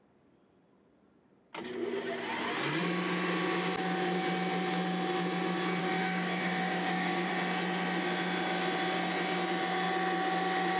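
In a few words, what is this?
air compressor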